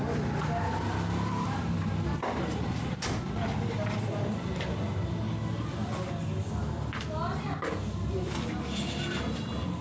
Santiago de Cuba, casa cerca de Villa Tropico